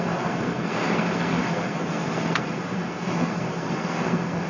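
Vehicle pushing slowly through floodwater: a steady wash of water around the front over a low, even engine hum, with one brief sharp click about halfway.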